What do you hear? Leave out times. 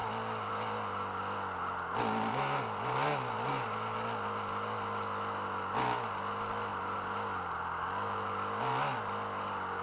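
Small petrol engine of an off-road vehicle running under changing throttle as it drives over rough ground, its pitch rising and falling, with occasional sharp knocks.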